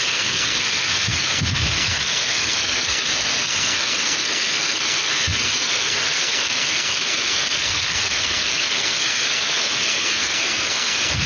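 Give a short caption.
Steady rain falling, an even hiss of the downpour. A few brief low thumps break through.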